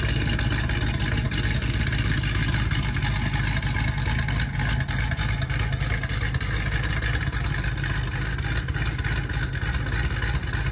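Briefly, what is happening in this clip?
A car engine running steadily, with most of its sound low in pitch.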